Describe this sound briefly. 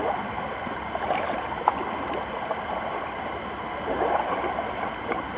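Shallow water lapping and sloshing at a rocky shoreline, heard from just under the surface.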